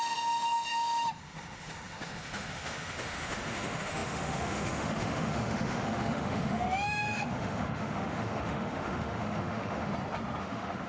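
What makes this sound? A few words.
steam locomotive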